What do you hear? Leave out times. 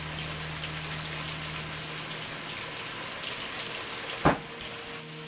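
Sliced potatoes and onions frying in a pan, a steady sizzle with a handful of sharp clicks.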